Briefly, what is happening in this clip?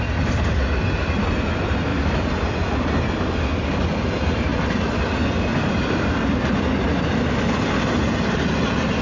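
CSX double-stack intermodal freight train rolling past close by: a steady, loud rumble of wagons and wheels on the rails that does not let up.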